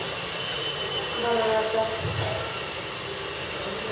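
A person's voice, brief and indistinct, about one and a half to two seconds in, over steady background hiss.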